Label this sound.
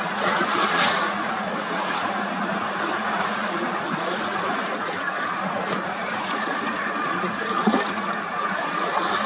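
water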